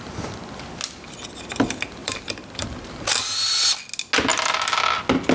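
Small metal clicks and clatter of hand tools and bolt hardware being worked on an engine's coil mount while the ground strap is fastened, with one louder rasping burst a little after three seconds in.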